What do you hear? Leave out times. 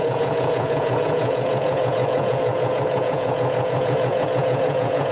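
Electric domestic sewing machine running continuously while topstitching fabric over elastic.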